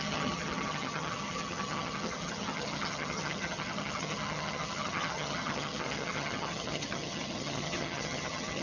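Powered sugarcane mill (trapiche) running steadily as cane stalks are fed between its rollers to be crushed for juice: a loud, continuous mechanical drone with a steady hum.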